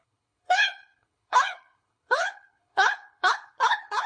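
A high-pitched voice giving short yelping cries, about six of them, each rising then falling in pitch; they come about a second apart at first and quicken near the end.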